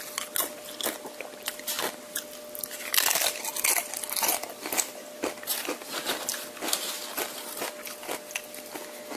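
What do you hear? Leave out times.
Close-miked eating: a person crunching and chewing tortilla chips.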